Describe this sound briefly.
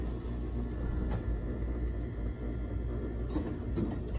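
Motor-driven mechanism of a 1934 Exhibit Supply Novelty Merchantman coin-operated crane running through its play cycle.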